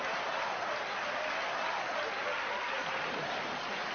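Studio audience applauding, with laughter mixed in, at a steady level.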